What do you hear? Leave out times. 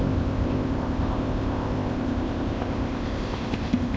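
Empty autorack freight cars rolling past at speed: a steady rumble and clatter of steel wheels on the rails, with a faint steady tone running through it.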